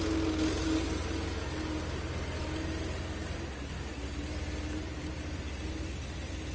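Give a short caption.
Mahindra tractor's diesel engine pulling a fully loaded trolley of earth through soft mud.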